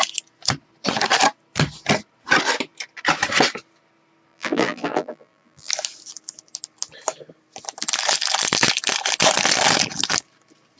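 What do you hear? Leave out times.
A cardboard box of Upper Deck hockey cards is opened and its foil packs handled, making crinkling and tearing in short, irregular spurts.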